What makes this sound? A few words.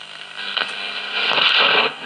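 radio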